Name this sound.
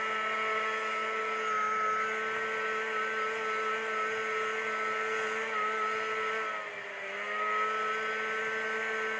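snowmobile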